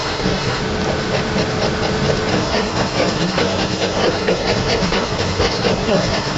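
Thin wooden stick dipped in ink scratching across paper in quick, rapid strokes, starting about a second in, over a faint steady hum.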